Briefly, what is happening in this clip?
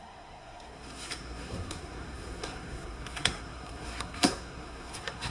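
Tarot cards being handled and laid down on a cloth-covered table: a string of sharp, irregular card snaps and taps.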